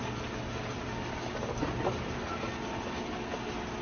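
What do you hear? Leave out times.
A steady low hum with a faint hiss underneath. Over it come light clicks and knocks as a plastic food container and a small dish are handled on the counter.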